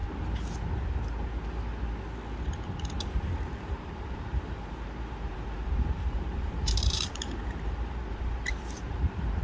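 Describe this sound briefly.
Chisel-cut calligraphy pen nib scratching across paper in short, separate strokes while lettering, over a steady low background rumble.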